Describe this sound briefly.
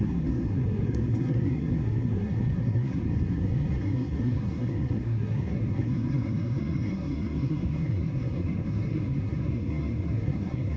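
Boeing 737-800's CFM56-7B turbofan engines at takeoff thrust, heard from inside the cabin.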